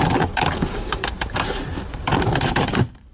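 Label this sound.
instrument cluster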